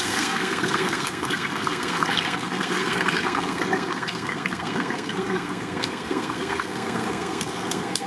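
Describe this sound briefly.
Fish cakes frying in a vat of hot oil.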